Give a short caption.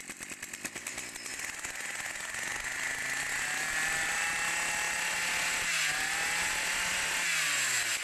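Two identical 32 cc Maruyama two-stroke brush cutter engines pull-started together.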